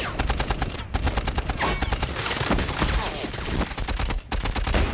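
Sustained automatic gunfire, many rapid shots overlapping, with a brief break about four and a half seconds in.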